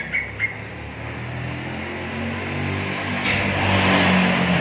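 A passing vehicle's engine hum swells over a few seconds to its loudest about four seconds in, then begins to fade. A few short bird chirps are heard at the very start.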